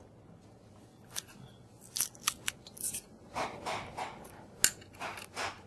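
Tension pin being worked loose and pulled out of a roller-shade bracket by hand. There are a few sharp clicks, then a run of quick scraping strokes with another sharp click in the middle, sounding much like scissors snipping.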